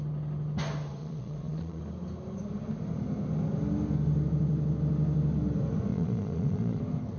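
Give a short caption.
City bus engine heard from inside the bus.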